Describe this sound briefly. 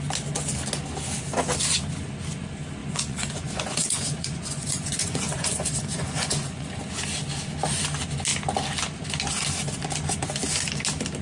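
A sheet of origami paper being handled and folded: scattered crinkles and creasing clicks over a steady low hum.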